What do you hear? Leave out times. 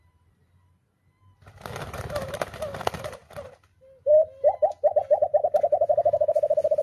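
Wild white-eared brown doves struggling and flapping their wings on a bamboo perch, with rustling in two bursts.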